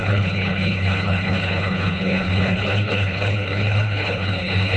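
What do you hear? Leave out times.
Quadcopter drone's motors and propellers buzzing steadily, heard close up from the camera mounted on the drone itself, the pitch wavering slightly.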